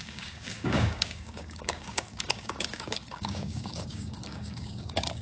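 A Husky–Malamute mix dog eating raw food from a stainless-steel bowl: irregular wet chewing, smacking and clicking, with a low thud a little after half a second in.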